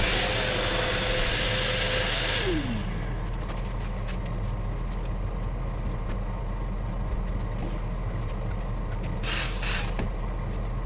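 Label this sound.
electric motor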